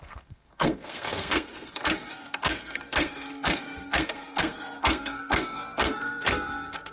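A pistol fired rapidly from inside a car's cabin: about a dozen shots, roughly two a second, starting about a second in. A steady tone hangs on after the last shot.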